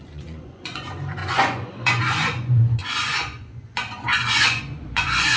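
A spoon scraping cooked minced meat out of an aluminium pressure cooker into a karahi, in about six separate rasping strokes of the spoon against the metal.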